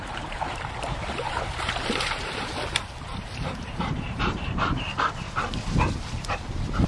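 Doberman puppy whimpering, a run of short high whines and yips in the second half.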